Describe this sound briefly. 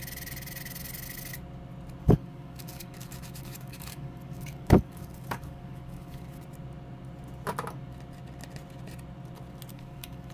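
Craft tools working paper and a papier-mâché model by hand: scattered clicks, taps and scrapes of scissors and metal and wooden tools against paper and foil, over a faint steady electrical hum.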